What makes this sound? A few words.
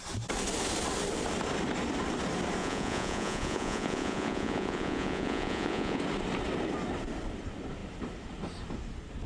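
steam train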